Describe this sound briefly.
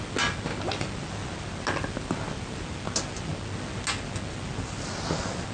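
Coloured pencils being handled: about five sharp clicks and taps as pencils are picked up, knocked and set down.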